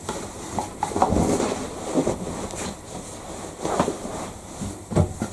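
Shirts being handled and loaded by hand into the drum of a tumble dryer: cloth rustling with a few soft knocks, busiest about a second in.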